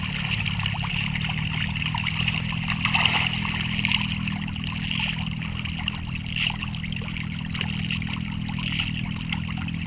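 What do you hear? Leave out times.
A school of patin (pangasius catfish) splashing and churning at the pond surface as they take hand-thrown feed: a steady watery splashing and patter. A low steady hum runs underneath.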